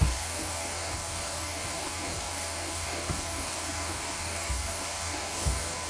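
Steady low electrical hum with faint steady whining tones above it, broken by a few dull low thumps, the loudest just after the start.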